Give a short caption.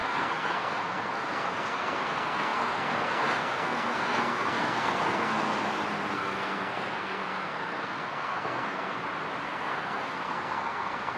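McDonnell Douglas MD-82's rear-mounted Pratt & Whitney JT8D turbofans running at taxi power, a steady jet hiss and drone heard from a distance.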